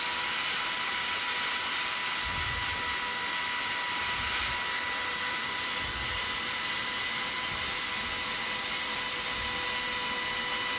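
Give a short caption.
A power tool's electric motor spinning a small-block Mopar 318 oil pump drive shaft while a Scotch-Brite pad is pressed against it to polish out scoring.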